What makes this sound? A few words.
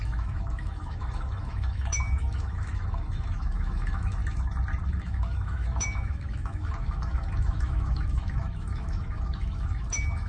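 water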